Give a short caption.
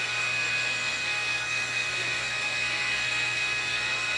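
Electric heat gun running steadily, a constant blowing hiss with a high whine, as it is swept around a glass jar to melt the top layer of soy candle wax.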